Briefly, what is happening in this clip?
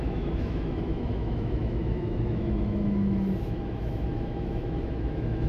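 Inside a C321 steel-wheel metro train running through the tunnel: a steady rumble of wheels on the rails, with a motor whine that falls in pitch as the train slows for the next station.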